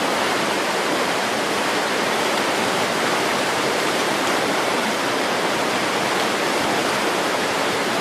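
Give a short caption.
Rushing water of a rocky creek.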